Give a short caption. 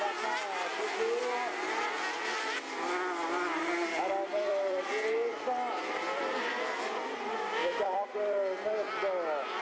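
Several single-seat racing buggy engines revving hard, their pitch rising and falling continuously as the buggies accelerate and brake around a dirt track.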